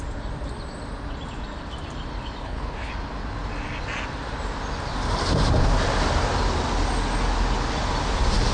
all the mornings of the ... - mar 31 2013 sun